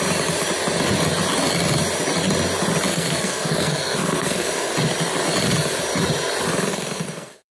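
Electric hand mixer running steadily, its beaters whipping cream in a glass bowl as the cream stiffens into peaks. The sound cuts off suddenly near the end.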